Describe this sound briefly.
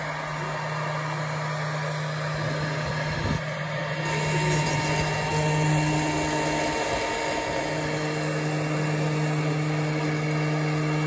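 AMMA Extrema Q10 CNC router's spindle running at a constant pitch while its bit engraves a plexiglass sheet, with a steady cutting hiss.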